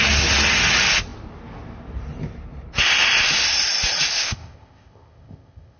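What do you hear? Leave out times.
Compressed-air spot sandblaster hissing in a series of on-off blasts as abrasive media is fired through its shroud onto rusted steel floor panels to strip the rust.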